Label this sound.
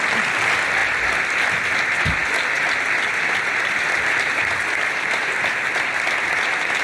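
applause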